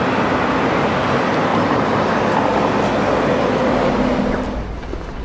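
City street traffic: a passing vehicle's engine and tyre noise, steady and then fading away about five seconds in.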